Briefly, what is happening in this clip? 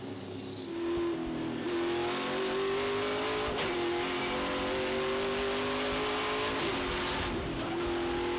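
V8 stock-car-style race car engines revving and passing at speed, with pitch rising and falling through gear changes.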